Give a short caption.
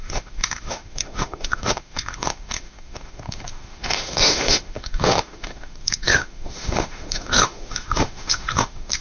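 Crunchy chewing and biting of mini Korean melon (chamoe) close to the microphone: a dense run of small crunching clicks, with four louder, longer crunches spread through.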